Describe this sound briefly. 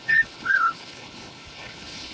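A bird calling a short phrase of about five clear whistled notes, some gliding up or down in pitch.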